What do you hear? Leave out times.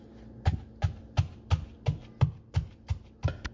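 A few clicks and taps as fried plantain slices are dropped into a wooden mortar with metal tongs.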